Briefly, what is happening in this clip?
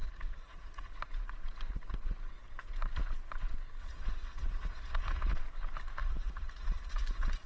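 Mountain bike ridden fast down a rough dirt singletrack: wind rushing over the microphone with a constant rattle and irregular knocks from the bike jolting over roots and stones.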